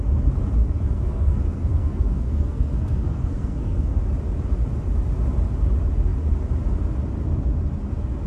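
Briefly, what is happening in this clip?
Car driving on a wet dirt road: a steady low rumble of engine and tyres.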